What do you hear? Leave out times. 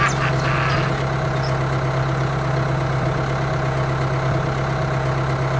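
Steady low engine drone of a toy tractor.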